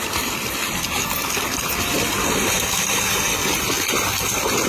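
Dogs splashing and paddling through shallow muddy water, with wind rumbling on the microphone.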